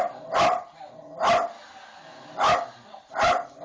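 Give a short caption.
A dog barking repeatedly in sharp, loud single barks, about a dozen in all.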